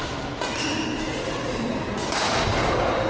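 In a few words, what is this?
badminton racket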